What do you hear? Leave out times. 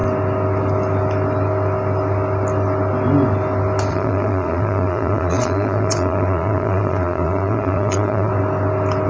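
Steady electric motor hum of a small desk fan: a low drone with several steady tones above it, unchanging throughout, with faint high chirps and small ticks over it.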